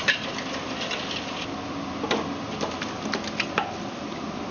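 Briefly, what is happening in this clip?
Kitchen food-prep sounds.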